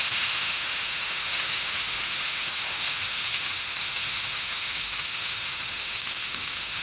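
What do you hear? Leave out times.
Whole red pomfret fish frying in shallow oil on a flat tawa griddle.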